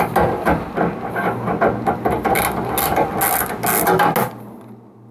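Screwdriver and hands working a small screw and the high-voltage diode free of a microwave's metal chassis: clicking and metal-on-metal scraping, with a quick run of sharp clicks in the last couple of seconds before it stops about a second before the end.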